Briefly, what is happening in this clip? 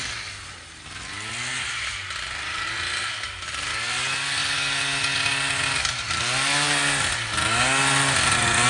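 A 1969 Ski Daddler Super Twin snowmobile's Hirth 634cc two-stroke twin engine, running on both cylinders under a rider.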